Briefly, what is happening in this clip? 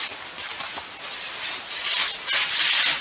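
Computer keyboard typing: an irregular run of keystrokes.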